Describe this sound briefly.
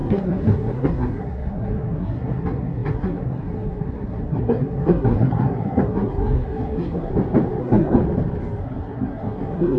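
Running sound inside a JR East 209 series 2100 subseries electric train: a steady rumble of wheels on rail with irregular clacks over rail joints.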